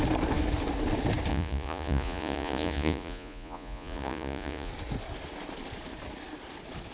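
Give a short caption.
Mountain bike rolling over a dirt and gravel trail: steady tyre rumble and rattling of the bike, with wind buffeting the camera microphone.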